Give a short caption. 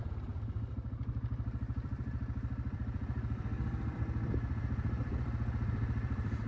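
Wind buffeting the microphone in gusts, a heavy low rumble that swells and fades, while a herd of beef cattle is driven across pasture. One or two cows moo with a falling call.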